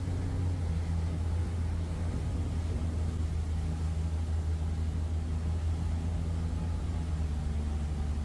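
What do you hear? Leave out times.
Harbour ferry's diesel engines running under way, a steady low drone with a hum of its own, over the rush of the churning wake water.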